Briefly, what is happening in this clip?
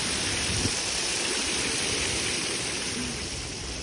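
Water spraying from an outdoor water arch.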